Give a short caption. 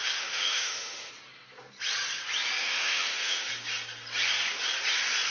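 Two Tamiya TT-01E radio-controlled touring cars driven hard, their brushed Axial 20-turn electric motors whining up and down in pitch with the throttle while the tyres scrub through drifts.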